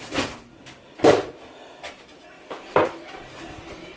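Spice jars clacking as they are handled and set down, three short knocks: a light one near the start, then sharp ones a little over a second in and about three seconds in.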